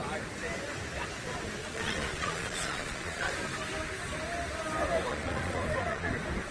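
Background chatter of several people talking at a distance, over steady wind noise rumbling on the microphone.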